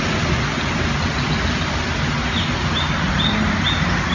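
Steady low rumble of the ride boat moving along its water channel. About halfway through, a bird gives a run of five short, evenly spaced high chirps.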